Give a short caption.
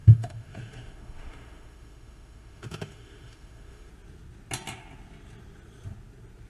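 Metal altar vessels being handled.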